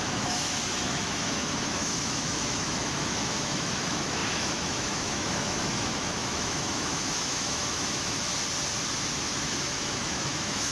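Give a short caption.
Steady, loud machinery din of a 3-high roughing mill in a hot rolling mill, running while a red-hot steel billet passes along the roller table, with a faint steady hum underneath and no distinct impacts.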